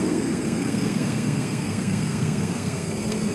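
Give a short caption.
A steady low mechanical rumble.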